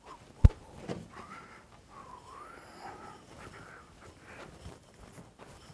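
A folding metal step stool being grabbed and handled: one sharp clack less than a second in, a softer knock just after, then faint squeaks and handling noise as it is moved.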